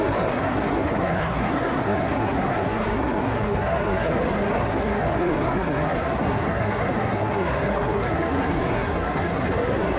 Schwechat, Rakúsko - 'Van egy álmom' / 'I have a dream'
On the road with Gyuri, a Hungarian migrant worker on his way from Linz to Szederkény, accompanied by a homey version of Abba's 'I have a dream' sounding from his car stereo - four minutes of illusions about Central Europe.